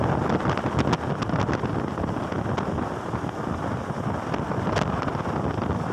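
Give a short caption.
Wind buffeting the microphone of a phone carried on a vehicle moving at road speed: a loud, steady rush of noise.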